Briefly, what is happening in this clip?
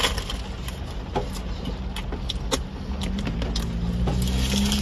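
Steady low rumble of a car cabin, with several bouts of crinkling and rustling from a wrapper being handled in the back seat.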